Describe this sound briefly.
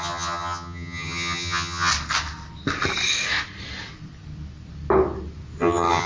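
Coarse rock salt being spread and pressed flat by hand in a plastic container, a soft gritty scraping.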